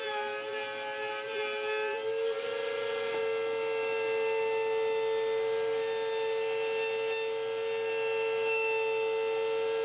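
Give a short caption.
Table-mounted router running with a steady high whine while plywood is fed against the fence to cut a curved slot.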